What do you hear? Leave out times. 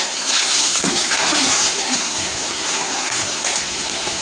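Shallow rocky stream running with a steady hiss.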